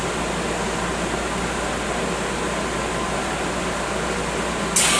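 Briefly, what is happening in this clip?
Inside a stopped Osaka Metro 30000A-series train: a steady hum from the car's running equipment.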